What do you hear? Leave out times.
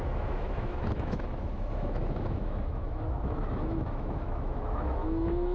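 Porsche 911 GT3 (991.2) 4.0-litre flat-six heard from inside the cabin at full pace on track.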